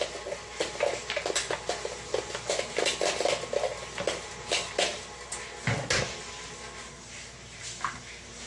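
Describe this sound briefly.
Light clicks and quick taps of a plastic manual food chopper and a utensil as minced onion is scraped and knocked off the chopper's blades into a glass bowl: a couple of sharp knocks early.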